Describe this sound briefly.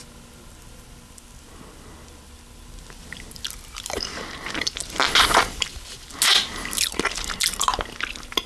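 Close-miked crunching and chewing of a hard candy lollipop: scattered crackles and clicks from the mouth.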